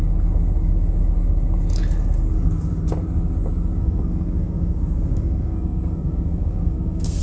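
Steady low hum of a GMC Savana cargo van's engine idling, heard from inside the cab, with a brief hiss near the end.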